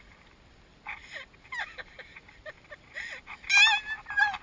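A woman's voice squealing at a very high pitch, two loud squeals near the end, after a few faint short vocal sounds.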